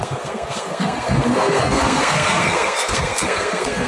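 Busy city street traffic noise. A vehicle passes and swells in the middle, with a few sharp ticks near the end.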